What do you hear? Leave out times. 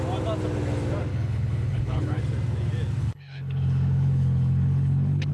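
Engines of lifted Toyota 4Runners running at low speed, their pitch rising and falling as they are revved. The sound comes in several short takes that cut off abruptly.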